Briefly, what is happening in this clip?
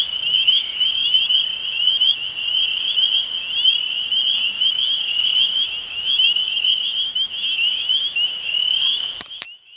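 Dense, steady chorus of trilling insects, a high-pitched buzzing shimmer with no pauses.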